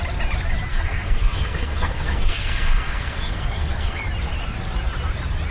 Ham Wall, Avalon Marshes - Quarrelling Coots and Booming Bitterns
A great afternoon at Ham Wall with Fran. No industrial noise. This track is a combination of two separate recordings. A homemade SASS (with Primo EM 172 capsules made up by Ian Brady of WSRS) to Olympus LS14 and a mono track from a MK66 to a FR2LE. A good pint afterwards at the Railway Inn served by the affable Ray